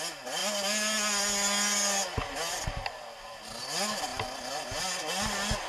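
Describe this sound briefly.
Suzuki RM85's two-stroke single-cylinder engine revving up and down under a rider on and off the throttle.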